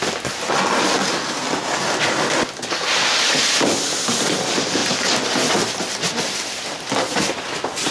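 Cardboard shipping box being opened: a box cutter slicing through the packing tape, then the cardboard flaps pulled back and an inner box and foam blocks slid out, with scraping, rustling and knocks of cardboard. The scraping is loudest about two and a half to three and a half seconds in.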